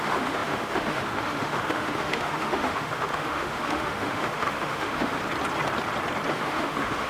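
Steady rain falling, an even hiss with small scattered drop ticks.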